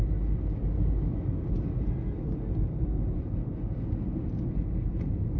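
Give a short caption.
Steady low rumble of a car driving on the road, tyre and engine noise heard from inside the cabin, with a faint steady high tone running through it.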